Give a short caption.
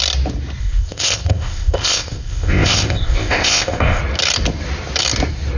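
Ratchet wrench with a 36 mm socket clicking as it undoes the plastic oil filter housing cap on a 1.2-litre petrol engine.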